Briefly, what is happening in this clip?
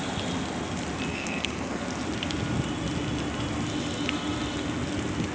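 Heavy rain falling steadily on trees and a waterlogged turf ground, an even hiss with no let-up.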